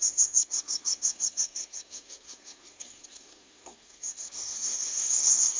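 Greater coucal nestlings begging: a high-pitched, rapidly pulsing buzz that fades through the middle, then swells into a denser, louder buzz near the end as the chicks gape for food.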